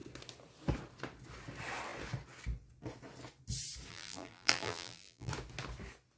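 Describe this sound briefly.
Paper pages of a disc-bound planner being handled and pressed onto the binding discs: rustling paper with several sharp taps and snaps.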